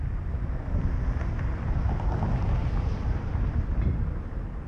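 Wind buffeting the microphone of a helmet-mounted action camera on a moving bicycle: a steady, loud low rumble, with street traffic noise that swells in the middle.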